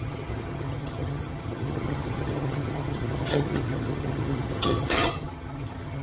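A few light clinks of a metal ladle in a wok, then a glass pot lid set down on the wok with a clatter just after five seconds in, over a steady low hum.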